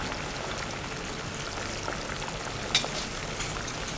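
Steady sizzling hiss of a restaurant kitchen, with one light click about three seconds in.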